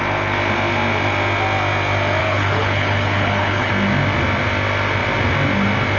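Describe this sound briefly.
Wintech oscillating-blade foam profiler running steadily as it spiral-peels a foam block: a steady machine whine with a high tone and a low hum, and a motor tone rising and falling a few times.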